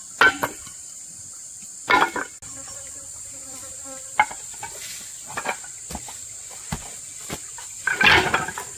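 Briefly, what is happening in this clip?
Tool blows striking wood.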